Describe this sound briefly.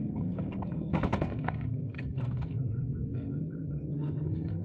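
Metal engine parts of a Tanaka brush cutter clinking and knocking as they are handled and taken apart by hand.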